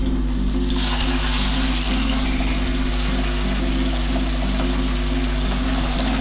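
Pieces of marinated lamb's fry (lamb's liver) sizzling in hot olive oil in a frying pan on a high gas flame; the sizzle gets louder about a second in as more pieces go into the pan.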